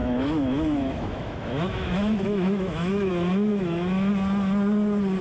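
Motocross bike engine heard close up from onboard, revving up and down with the throttle as it is ridden. Its pitch wavers, dips briefly about a second in, then climbs and holds before dropping off near the end.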